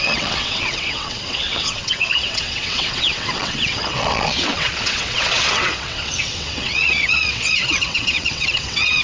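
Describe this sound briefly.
Birds calling in a rural setting: many short, high chirps overlap throughout.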